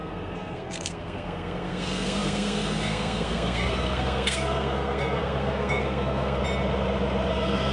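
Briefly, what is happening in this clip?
Norfolk Southern diesel locomotive idling with a steady engine drone.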